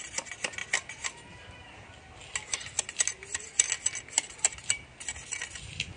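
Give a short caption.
Hand work on a bamboo fishing rod.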